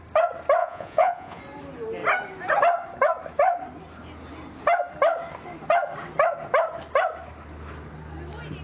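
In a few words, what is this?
dog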